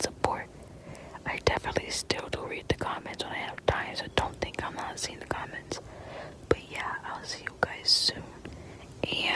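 Close-miked whispered talk with many short clicks scattered through it.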